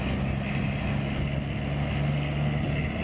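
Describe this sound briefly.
Detroit Diesel Series 60 12.7-litre inline-six diesel engine of a 1996 Peterbilt 379 semi truck, idling steadily.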